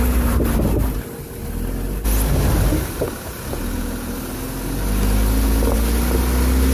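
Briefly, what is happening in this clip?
Jeep Wrangler engine running at crawling speed over rock, its note wavering up and down as the throttle is worked.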